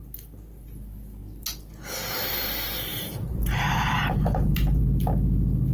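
Fingers picking and pulling at soft boiled pork belly on a plate, giving small wet squishes and clicks, with a breath through the nose about two seconds in. A low steady hum comes in after about three and a half seconds.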